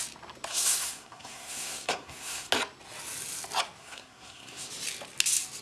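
A paint-edger sponge brushed in short strokes over a rhinestone template, sweeping loose rhinestones across it: faint, irregular rubbing swishes with a few sharp clicks.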